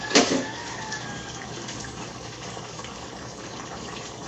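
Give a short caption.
Coconut-milk fish stew simmering in a wide pan over a gas burner: a steady bubbling hiss.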